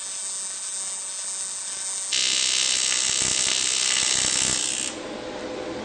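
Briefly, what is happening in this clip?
AC TIG welding arc from a PrimeWeld TIG225x on aluminum, buzzing steadily as the bead is laid.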